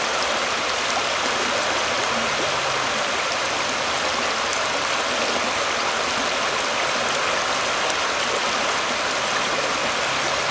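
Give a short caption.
Shallow river running over rocks and gravel.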